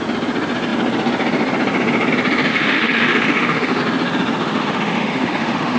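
Steam locomotive hauling a train of coaches as it approaches, its sound faint at first and growing, loudest about two and a half to three and a half seconds in.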